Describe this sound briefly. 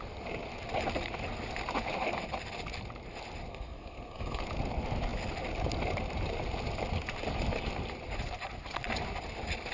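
Mountain bike riding fast down a dirt trail: tyres on loose dirt and the bike rattling, with wind rushing on the microphone in surges of low rumble.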